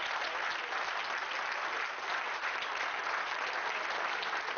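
Audience applauding: a dense, even clatter of many hands clapping at once.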